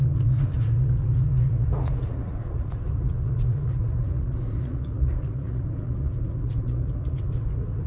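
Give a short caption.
Grooming scissors snipping fur on a Shih Tzu puppy's paw in many quick, irregular clicks, over a steady low hum.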